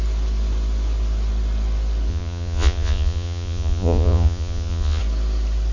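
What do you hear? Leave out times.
Crescent-roll dough balls deep-frying in hot oil, a steady sizzle, with a few sharp clicks of a wire skimmer against the pot as the batch is lifted out.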